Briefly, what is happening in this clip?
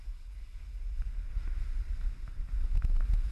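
Wind from downhill speed buffeting a GoPro camera's microphone.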